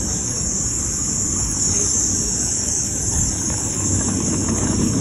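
Steady low vehicle rumble, even and unchanging, with a constant high hiss over it.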